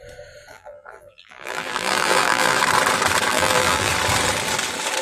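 Plastic toy tractor and trailer being pushed over rough concrete, the hard plastic wheels rolling with a dense, steady rattle that starts a little under one and a half seconds in.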